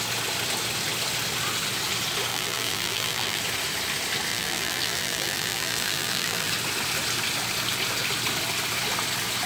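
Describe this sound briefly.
Steady rush of running water in a koi pond, with a few brief faint splashes as the fish break the surface.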